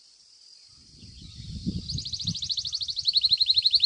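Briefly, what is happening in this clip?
Domestic 'Belga' canary singing in bursts of fast rolling trills and repeated chattering phrases, with short pauses between them. Patches of low rumbling come and go underneath.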